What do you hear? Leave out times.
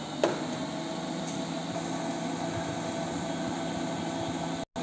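Cooling fan of an Electroglass 4090µ+ power supply module running while the module is powered for testing: a steady whir with a low hum.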